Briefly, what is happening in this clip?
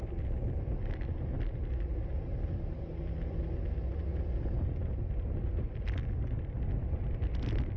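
Wind buffeting the microphone of a handlebar-mounted camera on a road bike moving at speed: a loud, steady low rumble.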